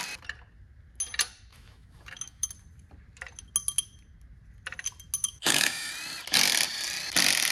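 Cordless power driver running, spinning bolts out of an LS3 V8's valvetrain, briefly at the start and again in three bursts from about two-thirds of the way in. In between, light metallic clinks as steel pushrods are pulled from the cylinder head and set down.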